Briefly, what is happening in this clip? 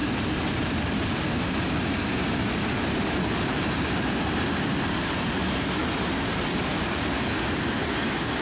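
Freight cars of a mixed manifest train rolling past, steel wheels clattering on the rails in a loud, steady stream.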